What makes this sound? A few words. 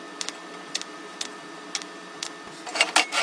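TIG welder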